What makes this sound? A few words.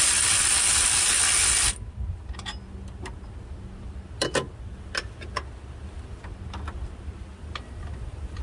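ratchet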